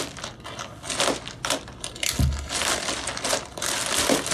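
Plastic poly mailer bag crinkling and rustling as it is slit and pulled open by hand, in irregular rustles, with one soft low thump about halfway through.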